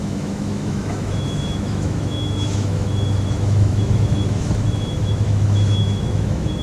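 Steady low engine-like hum of outdoor background noise, such as nearby traffic or an idling motor. From about a second in, a faint high chirp repeats about twice a second.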